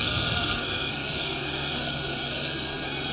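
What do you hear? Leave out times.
Fuji Electric FK319A-240R 3.5-inch hard drive (1993, about 4400 rpm) seeking continuously under a benchmark: rapid head-actuator chatter over the steady whine of its spindle. The uploader says this drive's bearings are pretty bad.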